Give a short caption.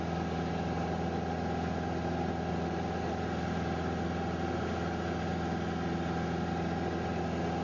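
Light aircraft's piston engine running steadily at power, heard inside the cabin during the takeoff and climb-out.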